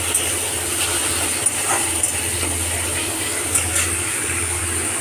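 Chopped tomatoes sizzling in oil in a metal kadai, with a metal spatula scraping and clinking against the pan a few times as they are stirred, the last clinks about three and a half seconds in. A steady low hum runs underneath.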